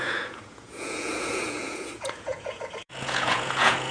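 Soft breathy noise close to the microphone, like a person exhaling, then a brief break and a low steady hum.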